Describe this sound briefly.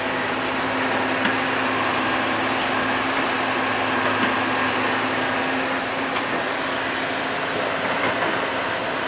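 Komatsu PC200 hydraulic excavator's six-cylinder diesel engine running steadily under load as it loads and digs, with a few knocks.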